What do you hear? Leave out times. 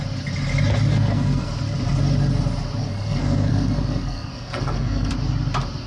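Pickup truck's fuel-injected 350 V8 idling.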